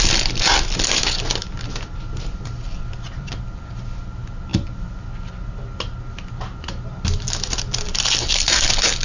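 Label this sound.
card pack wrapper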